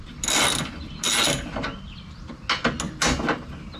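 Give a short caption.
3/8-inch-drive socket ratchet with an 8 mm socket clicking as it is worked back and forth, undoing the bolts of a pop-up headlight assembly.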